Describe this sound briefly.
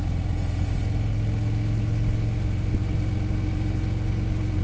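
Touring motorcycle's engine running steadily while riding along a winding road, heard from the rider's seat.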